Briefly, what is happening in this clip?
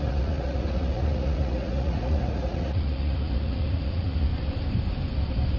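Steady low rumble of cabin noise inside an Airbus A380 airliner during descent: engine and airflow noise heard from an economy seat.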